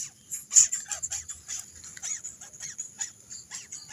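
Small birds chirping in a quick run of short calls, over a steady high-pitched insect drone.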